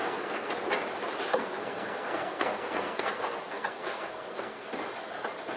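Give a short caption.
Narrow-gauge 1883 Hunslet steam locomotive and its train running, heard from the engine's tender: a steady rumble of wheels on rail, with sharp clicks over the rail joints and points.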